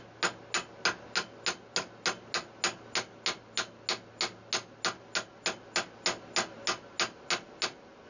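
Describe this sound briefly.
Hand hammer striking a red-hot steel spoon-bit blank down into a bending die, forging the bend.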